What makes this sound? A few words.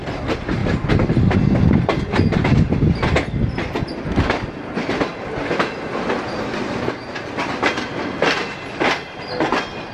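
train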